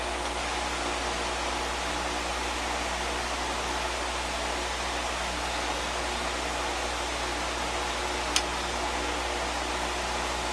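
Steady, even hiss with a low hum beneath it, and one short sharp click near the end.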